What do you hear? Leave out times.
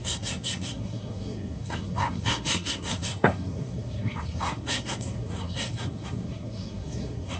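A valve being hand-lapped into its seat in a Cavalier Z24 2.4 L cylinder head: a suction-cup lapping stick is spun back and forth between the palms, grinding the valve face against the seat with grinding paste.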